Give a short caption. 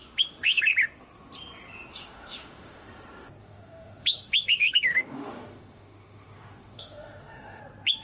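Red-whiskered bulbul singing.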